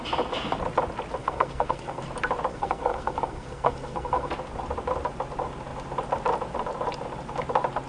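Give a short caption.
Sea turtle hatchlings scrabbling in a shallow plastic tub of water, their flippers tapping and scraping on the plastic in a dense, irregular patter of small clicks.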